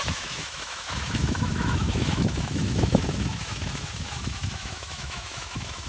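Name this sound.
wind and skis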